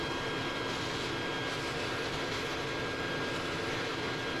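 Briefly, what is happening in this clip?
Shop vacuum rigged as a bee vacuum, running steadily with a whine while it sucks honeybees off the wood through its hose; the pitch shifts slightly a few times as the load on the hose changes.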